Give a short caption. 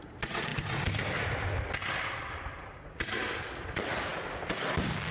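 Consumer fireworks going off.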